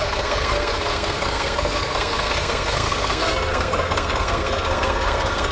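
Swaraj 744 FE tractor's three-cylinder diesel engine running steadily.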